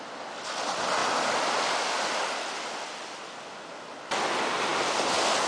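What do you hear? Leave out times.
Sea surf breaking and washing up a sandy beach.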